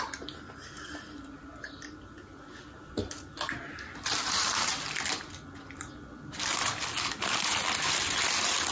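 Paper fast-food wrapper crinkling and rustling as it is handled and unwrapped. A short stretch comes about three and a half seconds in and a longer, louder one from about six and a half seconds in.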